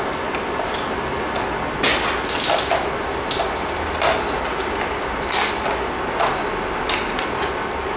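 Red liquid dripping from an upturned bottle, single drops landing with irregular sharp clicks every half second to a second, over a steady faint hiss.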